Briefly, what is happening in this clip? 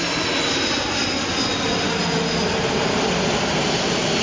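Two Airbus A330 airliners on final approach, one after the other, passing low overhead with their landing gear down. The jet engines make a steady, loud noise with a high fan whine, and a phasing whoosh sweeps down and back up in pitch as each one goes over.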